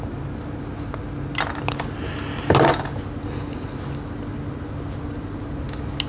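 Hard little clicks from prying at a Lytro camera's cracked display assembly by hand: a light click about one and a half seconds in, then one sharp, loud clink about a second later. A faint steady hum runs underneath.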